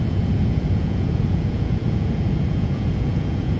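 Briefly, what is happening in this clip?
Airliner cabin noise in flight, heard inside the cabin: a steady low rumble of the turbofan engines and rushing air, with a faint steady high whine.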